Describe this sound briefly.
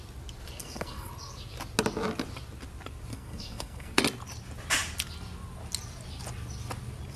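Eating sounds: a few sharp clicks and clinks from a metal spoon on the food platter and from the mouth, over a steady low hum.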